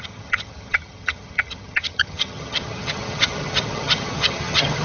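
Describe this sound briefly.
Caged decoy red-legged partridge calling.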